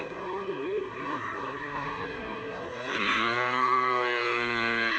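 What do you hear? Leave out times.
A young calf bawling.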